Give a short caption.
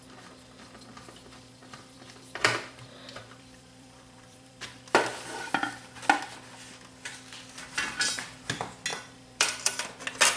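Irregular metallic clinks, clicks and knocks of a screwdriver, screws and the sheet-metal chassis and cabinet of a cassette deck being handled during reassembly.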